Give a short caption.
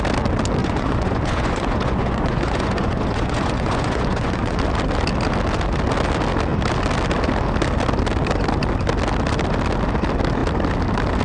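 Wind buffeting a handlebar-mounted camera's microphone as a mountain bike rolls down a gravel track, with a continuous rattle and clicking from the tyres and bike over loose stones.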